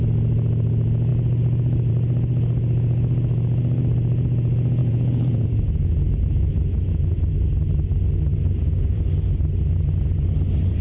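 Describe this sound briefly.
Small-block Chevy V8 of a 1971 El Camino Super Sport running steadily while driving on the road.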